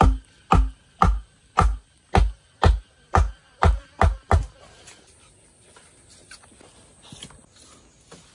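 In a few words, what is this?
chopping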